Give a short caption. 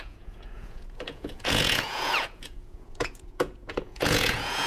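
Milwaukee cordless driver spinning out the 10 mm tail-housing bolts of a Jeep Wrangler transfer case. It runs in five short bursts, each a rising whine as the motor spins up, with small metal clicks in between.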